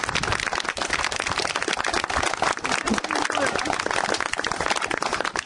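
A crowd applauding: many hands clapping at once, dense and steady throughout.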